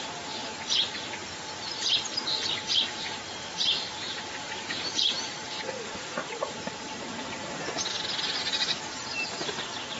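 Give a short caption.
Wild songbird calls.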